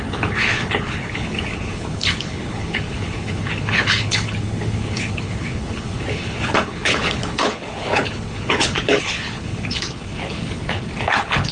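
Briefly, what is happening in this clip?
Close-miked eating sounds: wet chewing and slurping of pasta, dotted with many short clicks from mouths and forks against plastic takeout containers.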